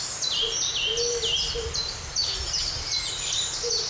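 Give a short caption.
Several songbirds singing and chirping at once in a dense spring chorus of overlapping trills and twitters.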